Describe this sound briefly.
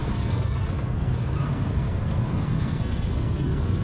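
Street traffic: a steady low rumble of passing vehicle engines.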